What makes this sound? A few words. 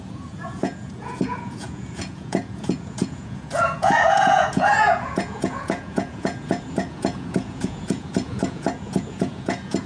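rooster, cleaver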